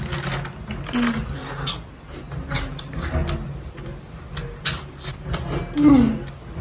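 Close-miked crunching of crispy masala puffs: a scatter of sharp crackles and clicks as they are bitten and chewed. A short falling hum comes about five and a half seconds in.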